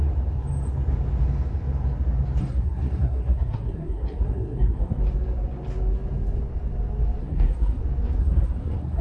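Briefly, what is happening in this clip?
Hakodate City Tram class 3000 streetcar running, heard from inside the car: a steady low rumble of the wheels on the rails, with the motor's whine rising in pitch a few times and scattered clicks from the track.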